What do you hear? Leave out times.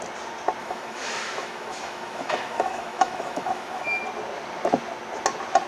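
Close handling of wire leads being wrapped with tape: scattered small clicks and rustles.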